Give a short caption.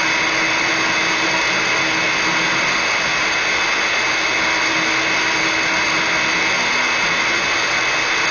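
CNC router spindle running at high speed with a steady whine while its cutter engraves lettering into a brass plate.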